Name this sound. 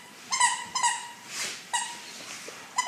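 squeaky toy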